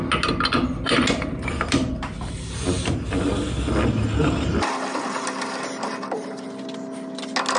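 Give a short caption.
Jaws of a large four-jaw lathe chuck being wound back into their slots: rapid metallic clicking and rattling as the jaw screws turn and the jaw teeth engage.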